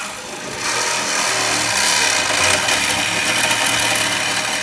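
Hydraulic rescue tool (jaws of life) running as it works on a car's door frame: a loud, steady mechanical hum and hiss that grows louder about a second in.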